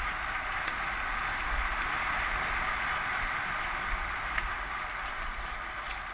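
Mountain bike rolling fast downhill on a gravel track: a steady rush of tyre and wind noise with gusty low wind buffeting on the helmet camera's microphone, and a few short clicks.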